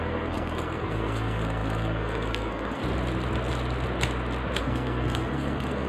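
Steady whooshing hum of running electric fans, with a few short crinkles of a clear plastic package being handled about three and a half to five seconds in.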